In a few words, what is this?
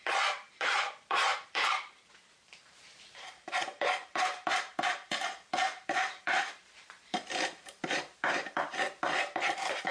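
screwdriver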